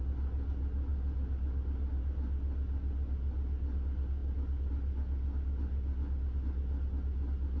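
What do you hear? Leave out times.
Double-decker bus heard from inside its upper deck: a steady low engine and road rumble as the bus drives slowly along.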